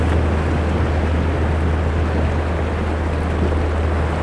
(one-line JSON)
{"title": "Boulevard Vaufleury, Granville, France - 018 AMB GRANVILLE POINTE DU ROC MER LOIN OISEAUX BATEAUX MIX PRE 6 HAUN MBP 603 CARDIO ST AB", "date": "2021-05-28 11:43:00", "latitude": "48.83", "longitude": "-1.61", "altitude": "7", "timezone": "Europe/Paris"}